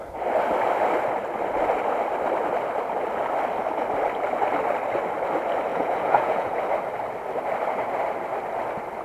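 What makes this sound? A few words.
river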